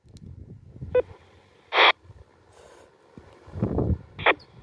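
Talkpod A36 Plus handheld radio between transmissions on a repeater channel: a few short clicks and brief bursts of squelch hiss from its speaker as the channel opens and drops, with a low rumble about three and a half seconds in.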